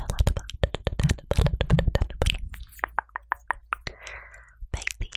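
Close-miked mouth and tongue clicks: a fast, irregular run of sharp wet clicks, thinning to a quick even series of softer clicks near the middle, then a short soft breathy hiss before the clicking picks up again.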